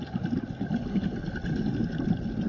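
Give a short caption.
Scuba diver's regulator breathing heard underwater: three long hissing inhalations, with rushes of gurgling exhaled bubbles between them.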